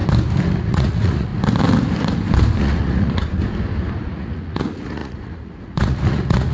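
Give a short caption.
Daytime fireworks display: a dense, continuous barrage of aerial shell bangs and cracks over a low rumble.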